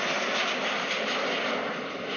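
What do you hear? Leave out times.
Airbus A321-200's twin jet engines at takeoff power as the airliner runs past on its takeoff roll.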